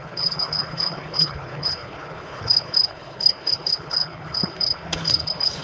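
Cricket chirping in short, high pulses, several a second and irregularly spaced, with a sharp click about four and a half seconds in.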